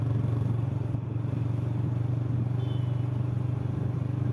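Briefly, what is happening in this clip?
A vehicle engine running steadily at close range, a constant low hum.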